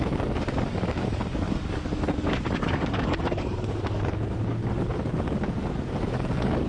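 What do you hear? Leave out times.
Wind rushing over the microphone of a bass boat running at about 50 mph, over the steady drone of its Evinrude E-TEC 250 outboard and the hull on the water.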